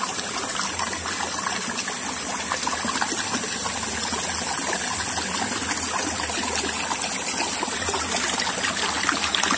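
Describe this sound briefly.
Small forest stream trickling steadily.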